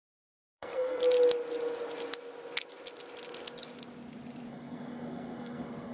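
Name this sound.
key ring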